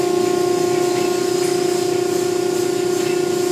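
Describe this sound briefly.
Automatic tunnel car wash heard from inside the car: a steady machine hum at one pitch over the hiss of water spray and foam, with the soft-cloth curtains sweeping across the car.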